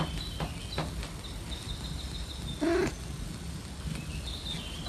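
A cat gives one short meow about three seconds in. Faint high chirps, like birds on the TV, and a few light clicks sound around it.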